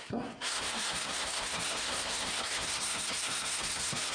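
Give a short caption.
Hand block sanding of a painted car door with 120-grit sandpaper: after a few light scrapes and taps, the block is rubbed rapidly back and forth in a steady, loud rasp.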